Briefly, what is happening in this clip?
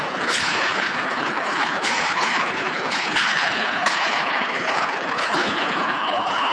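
Ice hockey game noise in an indoor rink: a steady din of spectators' voices and shouts, with frequent sharp knocks and thuds from sticks, puck and boards.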